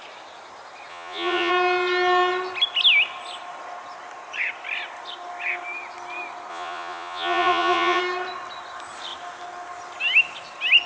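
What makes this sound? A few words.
locomotive horn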